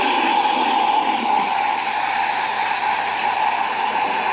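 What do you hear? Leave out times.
Steam wand of a three-group Conti espresso machine steaming milk in a stainless steel pitcher: a steady loud hiss with a whistling tone that slowly falls in pitch.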